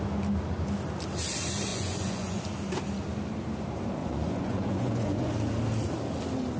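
Steady low mechanical rumble of street noise with a few held low tones, a short sharp hiss about a second in, and a single click about two and a half seconds in.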